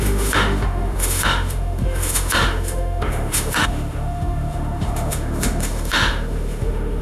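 Kitchen knife slicing a garlic clove finely on a wooden cutting board: six sharp knife taps on the board at uneven intervals, the loudest about two-thirds of the way through.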